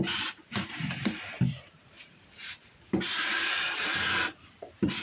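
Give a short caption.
Marker tip rubbing across paper on a tabletop.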